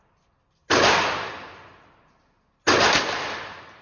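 Two shots from a compact semi-automatic pistol, about two seconds apart. Each sharp crack is followed by a long echo that fades over about a second in an indoor range.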